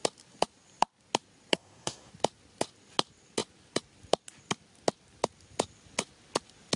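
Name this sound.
mortar and pestle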